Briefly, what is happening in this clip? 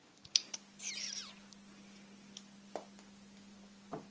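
Paper gift bag rustling and crinkling as a cat rummages inside it: scattered short clicks and rustles.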